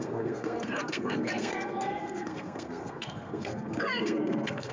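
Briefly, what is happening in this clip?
Tennis balls struck by rackets and bouncing on a hard court during a doubles rally: sharp pops at irregular intervals, with players' voices calling and talking over them.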